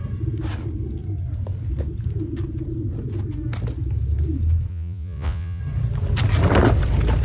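Doves cooing faintly in the background, with a few knocks from brushcutters being handled and set down; the loudest knock comes near the end.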